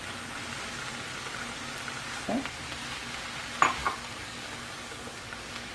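Mixed vegetables sautéing in olive oil in a skillet, a steady sizzle, as diced bell peppers are tipped in and stirred. A few short knocks of the utensil against the pan come a little before the middle and again just after it.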